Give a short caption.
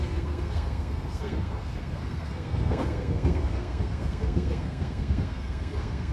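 Hankyu Kobe Line electric train running at speed, heard from inside the carriage.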